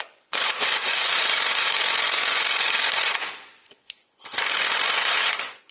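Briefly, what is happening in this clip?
Impact wrench with a long 18 mm socket hammering out subframe bolts in four bursts.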